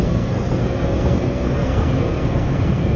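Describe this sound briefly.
Motorcycle engine heard from the rider's own bike while riding.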